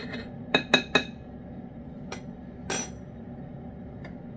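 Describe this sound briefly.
A spoon clinking against a ceramic dish during spoon-feeding.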